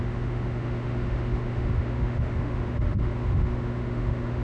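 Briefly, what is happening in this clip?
A steady low hum in the room, with a few soft low bumps.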